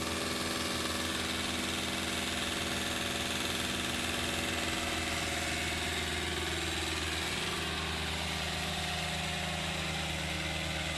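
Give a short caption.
Diesel farm tractor engine running steadily under load while pulling a tillage implement through wet paddy mud.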